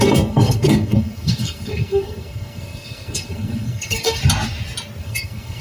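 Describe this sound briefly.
Stainless steel lid set onto a stainless steel pot.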